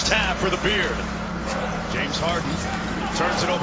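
Basketball game broadcast audio: a commentator's voice, quieter than the talk around it, with a ball bouncing on a hardwood court, over a steady low hum.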